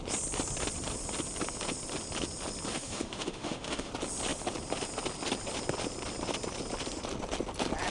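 Rapid hoofbeats of trotting harness horses on a snow-covered dirt track, heard from the sulky with wind rumbling on the microphone. A high hiss joins in twice, for about three seconds each time.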